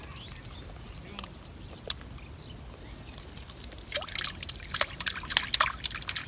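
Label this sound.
fish splashing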